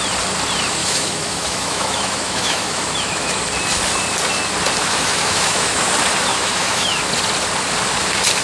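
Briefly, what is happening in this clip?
Outdoor ambience: a steady rushing noise.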